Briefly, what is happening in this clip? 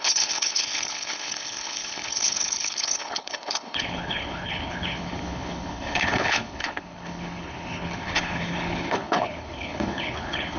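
A hacksaw cuts through aluminium trim with a rasping, squealing noise.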